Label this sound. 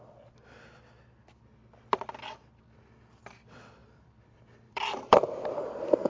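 skateboard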